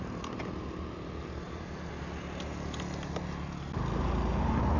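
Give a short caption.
Small motor scooter being ridden: its engine note rises and falls with the throttle, and there is a heavy rush of wind on the microphone.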